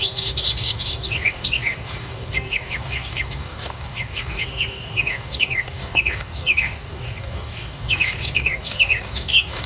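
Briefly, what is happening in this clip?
Several wild birds chirping and trilling over one another, in quick runs of short repeated notes, above a steady low rumble.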